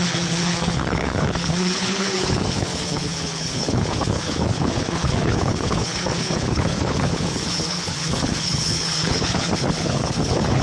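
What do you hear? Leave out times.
S500 quadcopter's electric motors and propellers, heard from a camera on board.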